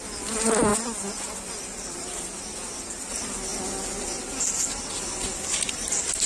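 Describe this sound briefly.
Honeybees buzzing steadily over an open hive while a brood frame crowded with bees is lifted out.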